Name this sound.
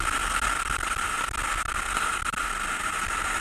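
river rapids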